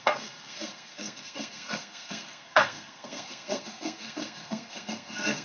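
Roasted sesame seeds being ground in a suribachi with a wooden pestle: quick repeated gritty scraping strokes, about three a second, with a sharper knock about three seconds in.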